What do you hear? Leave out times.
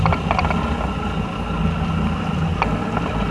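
Fishing boat's engine running steadily as a low drone.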